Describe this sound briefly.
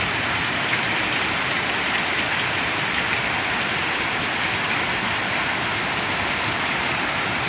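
Heavy downpour: rain falling hard and steadily, a dense, even hiss that does not let up.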